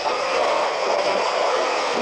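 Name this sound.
elephants splashing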